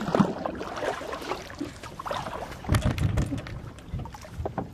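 Wooden canoe paddle pushing and splashing in shallow water, with scattered irregular knocks on the canoe as it is worked in against a sandy bank.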